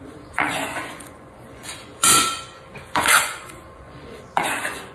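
Chef's knife knocking on a wooden cutting board and against a stainless steel colander as chopped spinach is moved into it: four sharp knocks, unevenly spaced, some with a brief metallic ring.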